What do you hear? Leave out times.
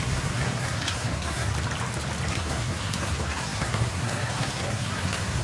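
Steady rain falling.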